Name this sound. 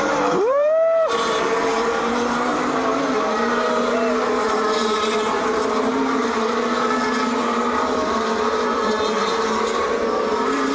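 race car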